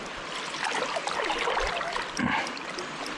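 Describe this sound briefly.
River current flowing, with short splashes from a hooked trout thrashing at the surface beside the landing net.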